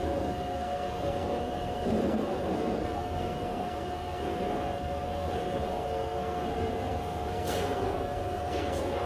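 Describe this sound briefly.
Steady drone of shop machinery in a metal fabrication plant, a constant hum with a low rumble underneath.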